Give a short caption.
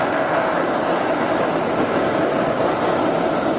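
Copenhagen Suborbitals' Nexø 2 liquid-fuelled rocket engine firing on a static test: a loud, steady rushing noise that holds at an even level without a break.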